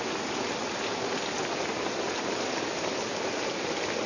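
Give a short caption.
Heavy rain falling steadily, an even rush of noise with no break.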